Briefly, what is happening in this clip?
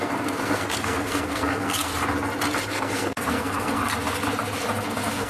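A motor running steadily, with scattered sharp knocks over it.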